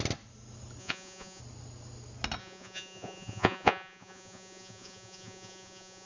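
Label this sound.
hydraulic pump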